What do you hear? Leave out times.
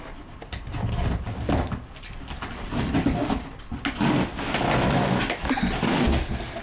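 Cardboard shipping box being opened by hand: irregular scraping, tearing and rustling of cardboard as the top is worked open and the flaps folded back, with a few sharp knocks.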